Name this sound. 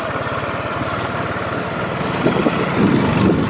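motorcycle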